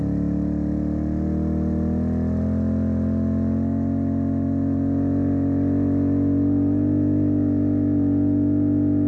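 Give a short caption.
1982 Honda CX500's V-twin engine revved on the throttle while standing still, as a rev test.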